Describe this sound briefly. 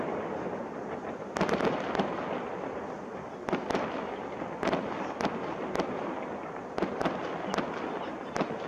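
Fireworks display.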